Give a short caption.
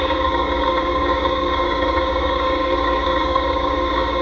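Vertical knee milling machine running steadily: an even mechanical hum with several constant whining tones over a low rumble.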